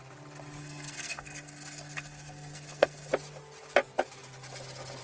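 Cloth rag rubbing beeswax into a painted cabinet door frame, a soft rubbing, with a few light knocks about three and four seconds in. A steady low hum runs underneath.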